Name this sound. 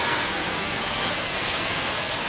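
waves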